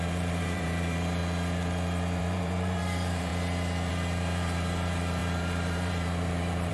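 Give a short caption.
Kubota BX subcompact tractor's three-cylinder diesel engine running steadily while the loader bucket pushes snow, its pitch shifting slightly a few times.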